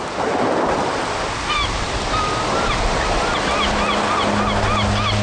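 Seabirds calling over surf and wind. A series of short, repeated calls starts about a second in and comes faster and faster. A steady low hum comes in about three seconds in.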